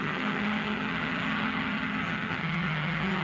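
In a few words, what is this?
race car engine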